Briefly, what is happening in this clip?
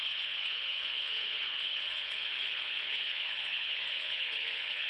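Angle grinder with an abrasive disc grinding a purpleheart wood handle: a continuous grinding hiss over a steady motor whine, with a lower tone dipping and wavering throughout.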